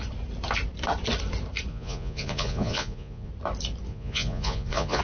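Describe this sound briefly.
Close-up eating sounds: hands pulling apart beef crispy pata in a foil tray, with chewing, as a run of irregular clicks and crackles and a few louder crunches.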